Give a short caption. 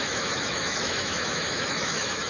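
Waterfall.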